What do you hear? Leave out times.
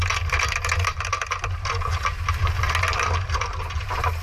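Wind buffeting the onboard camera's microphone on a Laser Vago racing dinghy sailing hard in rough, gusty conditions, a steady low rumble mixed with water rushing along the hull. Constant rattling and knocking from the boat's fittings and rigging as it bounces through the chop.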